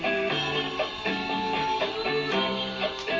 Qualla Dr. Boulder CO - PWR OUT!